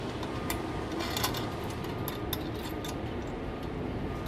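Light, irregular metallic clicks and clinks of hand tools and bolt hardware as a conveyor belt cleaner's tensioner is fastened to its steel drop bracket, with a small cluster about one and a half seconds in, over a low steady hum.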